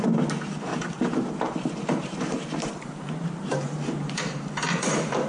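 Irregular light clicks and knocks of a plastic headlight housing being handled into place while its mounting screws are started by hand.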